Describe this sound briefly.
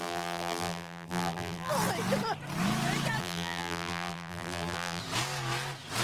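Monster truck engine revving hard again and again, pitch rising and falling as it drives up onto and over a car, with repeated sharp thuds.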